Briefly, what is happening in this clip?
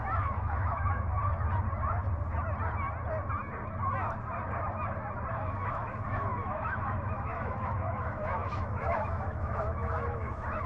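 A pack of deer hounds in full cry running a deer, heard from a distance as a continuous chorus of overlapping baying voices.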